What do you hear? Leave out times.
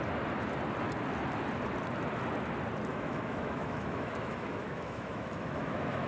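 Steady, rushing roar of the Litli-Hrútur volcanic eruption, like a distant jet, with a few faint high ticks over it.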